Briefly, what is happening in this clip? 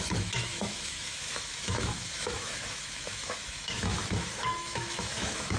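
Meat, okra and tomato paste sizzling in oil in a metal pot while a spoon stirs them, with irregular scrapes and knocks of the spoon against the pot.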